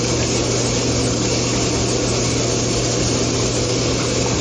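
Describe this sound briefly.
A steady low machine hum under an even hiss, unchanging throughout.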